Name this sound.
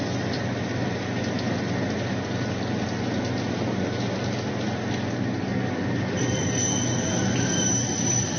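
sander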